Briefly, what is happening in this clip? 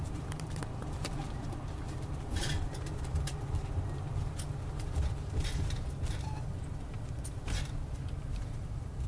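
Steady low rumble of a car's engine and tyres heard from inside the cabin while driving, with a few faint clicks.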